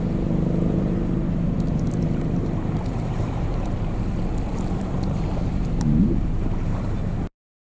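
Low, steady engine drone, strongest over the first few seconds, over water lapping against the shore. A brief rising sound about six seconds in, and the sound cuts off abruptly just before the end.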